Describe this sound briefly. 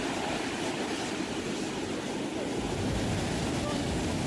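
Ocean surf washing steadily onto a sandy beach.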